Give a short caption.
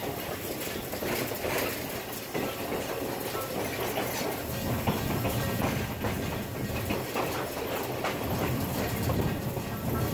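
Running noise of a passenger car pulled by steam locomotive CN #7470: a steady rumble with wheels clicking over the rail joints.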